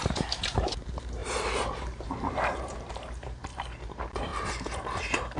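A person chewing food with wet mouth sounds, with scattered small clicks.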